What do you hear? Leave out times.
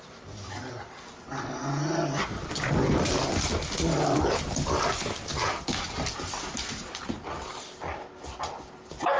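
Adult and puppy Rottweilers playing rough.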